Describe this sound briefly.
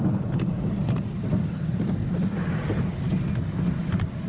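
Ride-on miniature railway train running along its track: a steady low rumble of the carriages with frequent sharp clicks and clacks from the wheels.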